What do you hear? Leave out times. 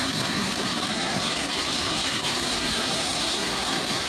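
G-scale model train running fast on metal track laid on a hard floor: a steady rolling rush of wheels and motors.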